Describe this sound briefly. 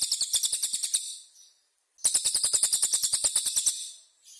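A brown cililin songbird singing in repeated bursts of rapid, harsh, sharp high notes, the 'tembakan kasar tajam' (rough, sharp shots) prized in contest-bird training.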